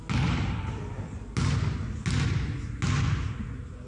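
Basketball bounced four times on a hardwood gym floor, a player's dribbles at the free-throw line before the shot, each bounce echoing in the large hall.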